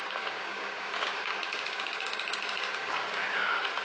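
Typing on a computer keyboard: a quick, irregular run of key clicks, with a faint steady hum under it.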